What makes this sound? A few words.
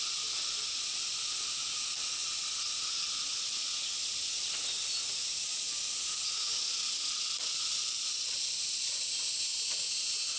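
insects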